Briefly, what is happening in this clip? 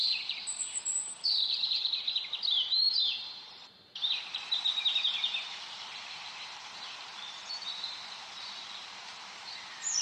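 Small songbirds chirping.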